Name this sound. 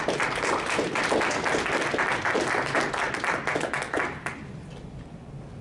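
applause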